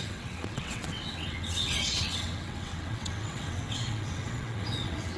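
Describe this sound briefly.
Small birds chirping now and then in short high calls, over a faint low hum.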